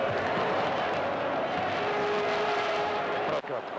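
Basketball arena crowd making a loud, steady din of many voices, with one steady held tone for about a second and a half near the end, before the sound dips suddenly.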